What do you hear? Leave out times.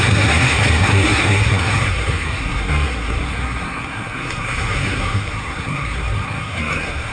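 Yamaha WR450F dirt bike's single-cylinder four-stroke engine running under way on a gravel lane, with wind noise on the microphone.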